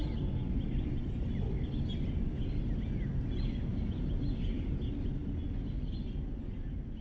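Birds chirping over and over with short high calls, above a loud steady low outdoor rumble; the sound fades out near the end.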